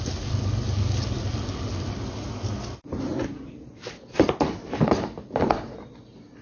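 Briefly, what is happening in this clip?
Egg frying in hot oil in a wok.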